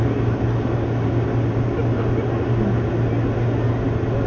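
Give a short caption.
A steady low drone, an even hum that holds without change.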